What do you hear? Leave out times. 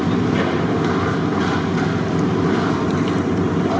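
A steady low rumble, with a few faint knocks and scrapes of metal ladles against large metal cooking pots.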